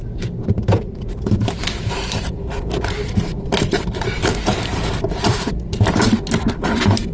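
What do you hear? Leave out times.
Cardboard shipping box being opened by hand: a blade scraping and cutting along the packing tape, tape tearing, and cardboard flaps rustling and being folded back, in irregular short scrapes and clicks.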